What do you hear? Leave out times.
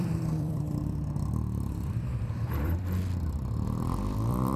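Peugeot 106 1.6 16v's four-cylinder engine heard onboard, accelerating hard through the gears: the pitch climbs, drops at each upshift and climbs again.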